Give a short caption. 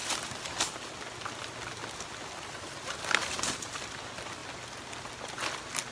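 Abaca fibre strips rustling and scraping as they are pulled through by hand, with a few short, sharp swishes scattered through a faint background.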